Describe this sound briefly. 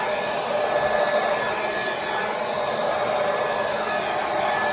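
Handheld hair dryer running steadily, its rushing air and a faint steady whine blowing wet acrylic paint across the canvas.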